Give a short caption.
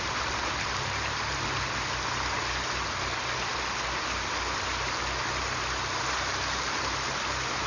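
Water spilling over the edge of a swamp pond, rushing steadily.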